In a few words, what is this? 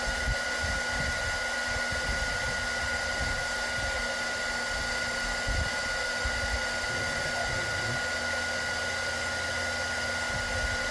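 heat gun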